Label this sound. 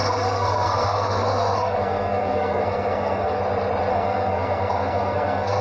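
disc sander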